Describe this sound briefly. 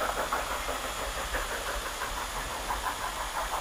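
Exhaust of the small Henschel steam locomotive HC 5 working a train at a distance: a fast, even chuffing beat over a steady hiss.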